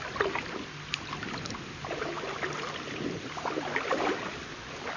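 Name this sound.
wading footsteps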